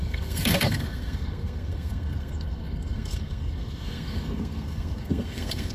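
Steady low rumble aboard a fishing boat, with one sharp click about half a second in and a couple of faint knocks near the end.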